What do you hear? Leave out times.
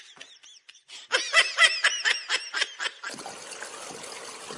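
A person laughing in a quick run of short 'ha-ha' pulses.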